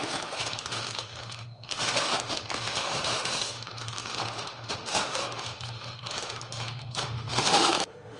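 Thin plastic sheet crinkling and crackling in quick irregular clicks as hands knead and press soft cashew dough inside it; the crackling stops abruptly near the end.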